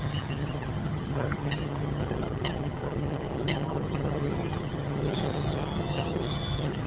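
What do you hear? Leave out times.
Flock of northern lapwings calling in flight: many short, wavering, slurred calls overlapping.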